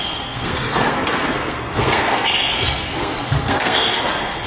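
Squash rally: the ball hitting rackets and the court walls in sharp knocks, roughly one every half second to a second, with short high squeaks of the players' shoes on the wooden court floor.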